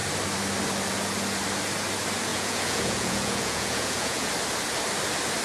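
Nachi Falls, a single straight drop of 133 m, making a steady, unbroken rush of falling water.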